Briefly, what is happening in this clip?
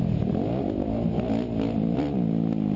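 Dirt bike engine heard close up from the rider's helmet, revving up and dropping back over and over as the bike accelerates, shifts and slows around a motocross track.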